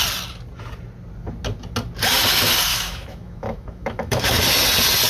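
Cordless drill/driver running in three short bursts, backing out the three screws that hold a printer's printhead, with light clicks between the bursts.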